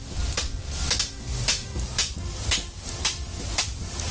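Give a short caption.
Albatroz LD-101 stainless-steel (420C) survival knife chopping bamboo stalks.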